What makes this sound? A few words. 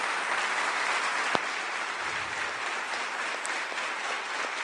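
audience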